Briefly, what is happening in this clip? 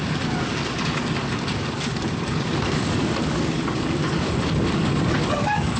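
Construction machinery engine running steadily during a concrete slab pour, with scattered scrapes and knocks from shovels and a steel concrete trolley.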